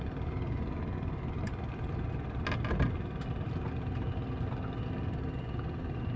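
Small fishing boat's engine idling steadily, with a brief clatter about two and a half seconds in.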